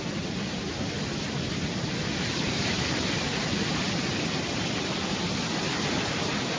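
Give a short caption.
Pacific Ocean surf breaking on a sandy beach.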